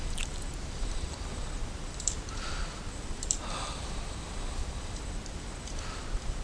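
A handful of faint computer-mouse clicks, scattered a second or more apart, over low room hiss.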